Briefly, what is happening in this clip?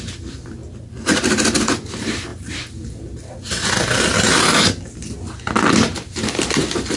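Packing paper crumpling and rustling and cardboard being handled and torn as a shipping box is opened and emptied, in irregular bursts.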